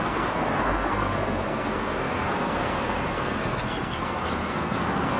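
Street traffic noise with a double-decker city bus driving past: a steady, even rumble and hiss, with a few faint high chirps a little before the end. It cuts off suddenly near the end.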